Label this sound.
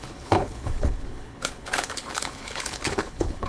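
snack wrapper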